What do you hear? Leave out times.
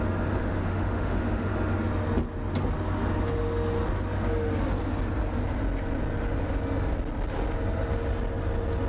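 New Holland C185 compact track loader's diesel engine running steadily under load while driving a converted three-point snowblower through its hydraulics, heard from inside the cab.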